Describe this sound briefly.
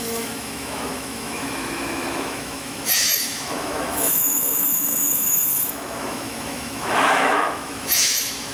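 CNC router machine sounds.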